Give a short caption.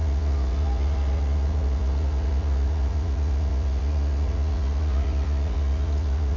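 Steady electrical mains hum with a stack of evenly spaced overtones, unchanging throughout, over a faint murmur of voices.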